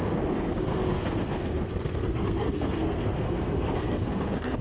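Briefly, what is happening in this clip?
Heavy wind buffeting the microphone of a camera mounted on a Waszp foiling dinghy under sail, with water spray rushing past. A steady, wavering hum runs underneath.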